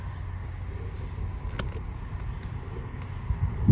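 Steady low outdoor background rumble with a few faint ticks.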